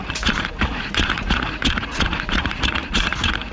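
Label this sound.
footsteps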